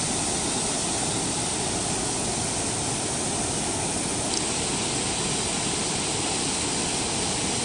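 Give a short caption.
River water rushing steadily over a low weir.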